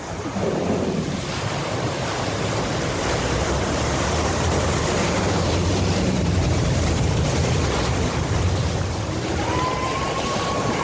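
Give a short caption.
Floodwater surging and splashing as a 4x4 pickup truck ploughs through a ford over two feet deep, pushing a bow wave, with its engine running underneath the water noise.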